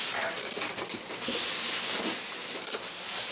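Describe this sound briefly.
Cardboard monitor box being slid up and off its styrofoam packing: continuous scraping and rubbing, with several knocks and thumps along the way.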